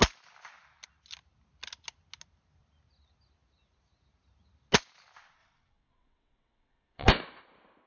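.22 LR firearm firing Winchester Super X #12 shot shells: three sharp loud reports, about five seconds and then two seconds apart, each with a short echoing tail. A few quiet clicks follow the first shot.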